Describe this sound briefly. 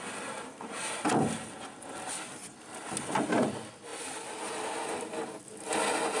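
A cast net being hauled back aboard an aluminium boat.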